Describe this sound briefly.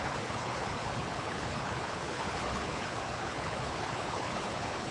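Heavy rain pouring down, a dense, steady hiss of rain falling on the ground.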